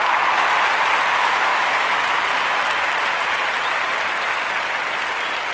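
Audience applauding, slowly dying away.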